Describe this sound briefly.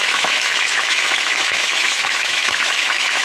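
Food deep-frying in hot oil.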